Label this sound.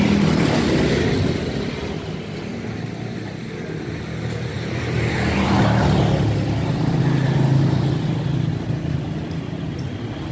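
road traffic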